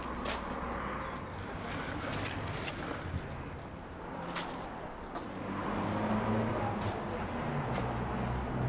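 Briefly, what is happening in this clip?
Road traffic passing, swelling and fading, with scattered sharp knocks and clatters from a hand cart and from crushed ice in a cooler as bagged chickens are lifted out.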